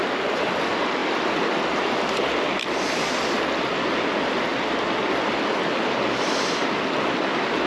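Mountain stream water rushing steadily, with a single sharp click about three seconds in.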